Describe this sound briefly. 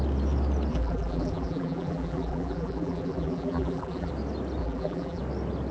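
Ocean surf on a sandy beach: a steady wash of breaking waves with a deep, continuous low rumble. Faint, quick high chirps run through it.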